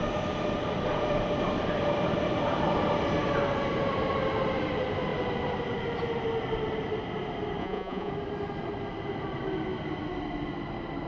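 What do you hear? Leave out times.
Stockholm metro train slowing down.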